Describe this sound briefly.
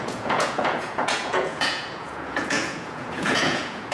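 Hydraulic engine crane being pumped, lifting an engine out of a truck's engine bay: a string of irregular clicks and knocks.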